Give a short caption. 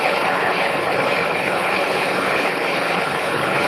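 AgustaWestland AW189 twin-turbine helicopter running on the ground with its rotors turning: a steady, loud rush of rotor and turbine noise with a thin high whine.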